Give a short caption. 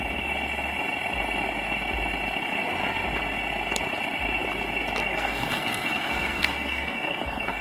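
Propane camp stove burner running steadily under a lidded frying pan of oil that is heating for frying fish: a steady rushing hiss.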